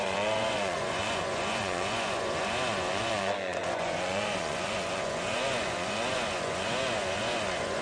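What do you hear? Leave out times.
Two-stroke chainsaw running hard as it rips lengthwise along a felled damar log, its engine pitch wavering up and down as the chain bites.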